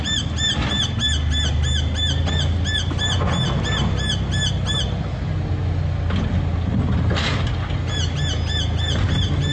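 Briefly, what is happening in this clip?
Garbage truck working a short way off.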